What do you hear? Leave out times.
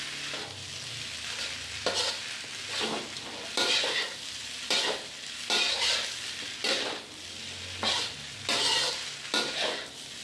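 Fried rice being stir-fried in a wok.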